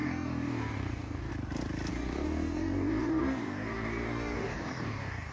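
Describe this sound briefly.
KTM single-cylinder four-stroke supermoto engine heard onboard, revving up and dropping back over and over as the rider accelerates out of corners and backs off into them, with wind noise.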